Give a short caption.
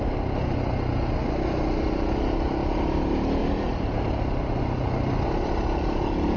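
Suzuki DR350 dirt bike's single-cylinder four-stroke engine running while riding. The revs rise and fall several times as the throttle opens and closes.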